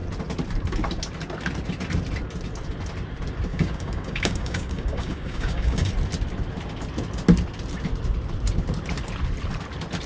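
Wind rumbling on the microphone and sea water slapping against a small open boat, with scattered irregular clicks and taps. A sharper knock about seven and a half seconds in.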